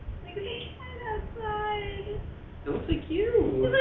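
Domestic cat meowing: one long, slightly falling meow, heard through a home security camera's microphone.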